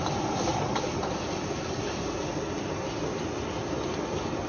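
Steady rushing noise of a busy stir-fry kitchen, with a few light clinks of cookware.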